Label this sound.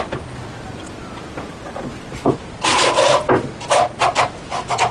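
drill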